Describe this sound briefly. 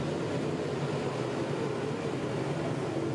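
Several dirt-track modified race cars' V8 engines running at speed together, a steady loud drone of overlapping engine tones that waver in pitch.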